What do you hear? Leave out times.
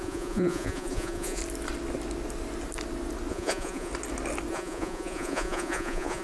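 Close-miked chewing of a bite of deep-fried egg roll: faint crunches and mouth clicks.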